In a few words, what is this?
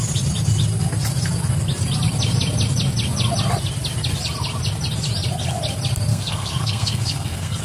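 birds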